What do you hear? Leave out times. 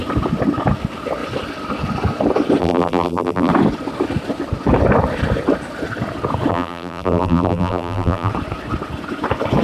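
A railway trolley's steel wheels rolling along the rails: a continuous rushing rumble with irregular knocks and a steady ringing tone.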